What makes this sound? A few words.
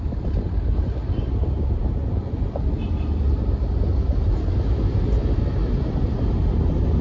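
vehicle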